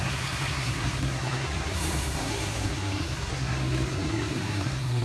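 Steady low engine rumble and road noise of a moving tour trolley, heard from on board.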